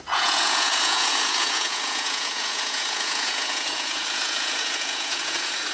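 Greenworks electric pole hedge trimmer starting abruptly about a quarter second in and then running steadily, its blades cutting through weeds and brush.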